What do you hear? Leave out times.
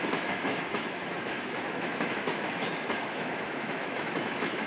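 Freight train on broad-gauge track passing close by, with covered and hopper wagons rolling by in a continuous rumble and clatter of wheels.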